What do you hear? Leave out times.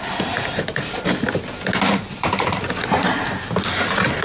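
Hands working the wire harness on a refrigerator's control board: scattered light clicks and rustles of plastic connectors and wires.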